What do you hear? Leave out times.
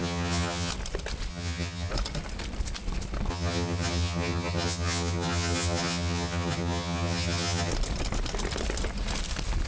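Mountain bike rattling and jolting steadily over a dirt and grass trail: knobby tyre noise, dense irregular clicks and knocks from the bike, and a continuous low rumble of wind on the bike-mounted camera's microphone.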